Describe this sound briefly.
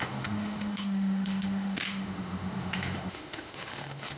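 Flat-blade screwdriver prying and scraping at a locking tab on a brake rotor's wheel stud, making sharp metallic clicks and taps at irregular intervals. The tab is being bent up to release a rotor that has never been changed from the hub.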